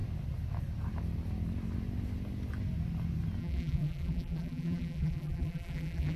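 Chevrolet Colorado ZR2 pickup's engine running at low revs as it crawls up a rutted, off-camber dirt trail: a steady low rumble whose pitch wavers slightly, with a brief surge near the end.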